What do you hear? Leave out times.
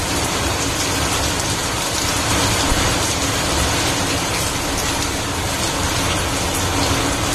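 Heavy rain falling on a flat concrete rooftop and splashing into puddles.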